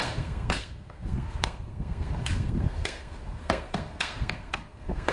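Sharp hand slaps and strikes of a Kenpo form done at speed, about ten irregular cracks over a few seconds. Hard-soled shoes scuff and stamp on a concrete floor, with a low steady rumble underneath.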